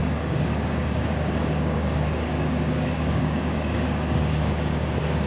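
Steady rumble of a train running on the rails, with a low steady hum under it, as a goods train of covered wagons moves along the adjacent track.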